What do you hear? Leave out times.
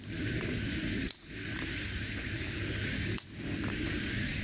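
Dry wooden sticks snapped by hand into short lengths of stove fuel.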